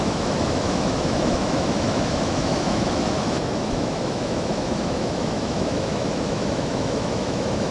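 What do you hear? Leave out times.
Steady rushing of a river waterfall pouring over a rocky weir.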